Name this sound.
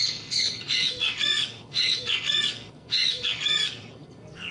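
great kiskadee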